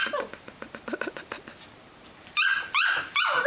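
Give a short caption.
Belgian Malinois puppy barking at its own reflection in a mirror: short, high yaps that drop in pitch.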